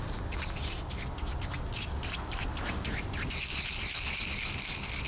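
Small paintbrush scrubbing liquid onto a small metal part, the bristles scratching in quick, irregular strokes that turn denser and more continuous from about three seconds in until near the end.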